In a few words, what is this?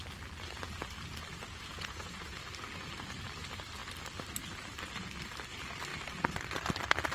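rain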